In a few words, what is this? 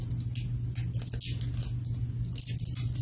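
foil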